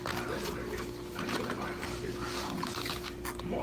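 Metal fork stirring and scraping flour and baby oil in a plastic container, a run of light, irregular clicks and taps. A faint steady hum sits underneath.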